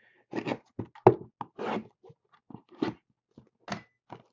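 Hands handling and turning a shrink-wrapped cardboard box of trading cards: the plastic wrap crinkles in short irregular crackles, with a few light knocks of the box.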